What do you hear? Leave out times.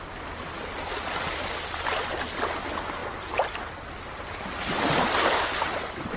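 Sea waves breaking on a beach.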